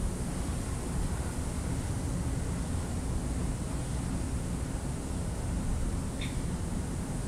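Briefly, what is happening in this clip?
A loud, steady rushing noise, like static or surf, with no tune or beat.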